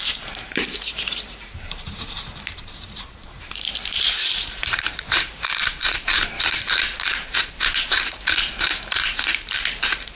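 Hand-twisted pepper grinder grinding peppercorns: a quick run of gritty crunching strokes that starts about four seconds in, after a few faint handling clicks.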